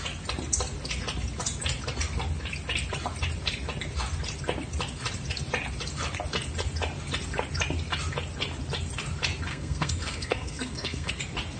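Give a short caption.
Siamese cat feeding from a stainless steel bowl.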